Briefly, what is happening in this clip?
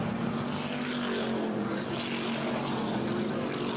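A field of street stock race cars running hard through a turn, their engines blending into a constant loud drone.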